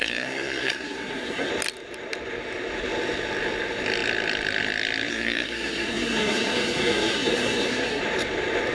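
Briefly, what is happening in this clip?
Dirt bike engine running hard at speed, its pitch stepping up and down with throttle and gear changes, with a steady mechanical rattle throughout. The engine note drops briefly a few times when the throttle is rolled off.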